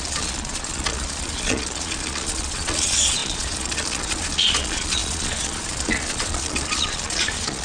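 Footfalls and husky paws patter on an asphalt road under a steady low rumble of wind and movement on the moving camera, with light irregular ticks throughout. A faint high chirp comes about three seconds in.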